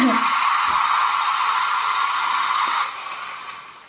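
Small hatchback car driving along under acceleration, a steady rushing of engine and road noise heard through a television's speaker, fading away after about three seconds.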